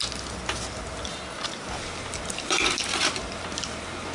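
A table knife and dishes clinking on a tabletop: a light click just after the start, then a quick cluster of sharp clinks about three seconds in.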